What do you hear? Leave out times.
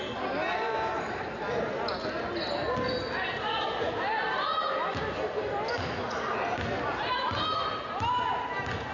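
Many overlapping voices of spectators and players, none clear enough to make out, echoing in a large gymnasium, with a basketball bouncing on the hardwood floor.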